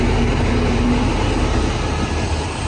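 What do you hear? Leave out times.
Diesel-hauled passenger train running past close by.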